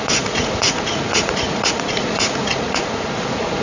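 Rubber hand bulb of an aneroid sphygmomanometer being squeezed to inflate a blood pressure cuff: six short puffs of air, about two a second, stopping about three seconds in.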